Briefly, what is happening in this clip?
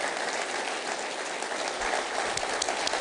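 Audience applauding, a dense steady patter of many hands clapping.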